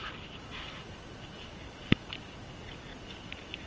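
Footsteps rustling through tall dry grass, with a few short sharp clicks and crackles, the loudest about one and a half seconds in and several smaller ones near the end.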